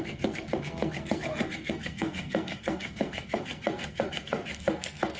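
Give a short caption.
Electric flopping-fish cat toy flapping on a hardwood floor.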